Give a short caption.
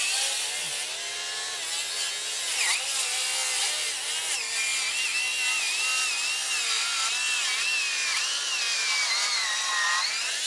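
DeWalt FlexVolt cordless circular saw cutting across a solid, dry maple log at its maximum blade depth.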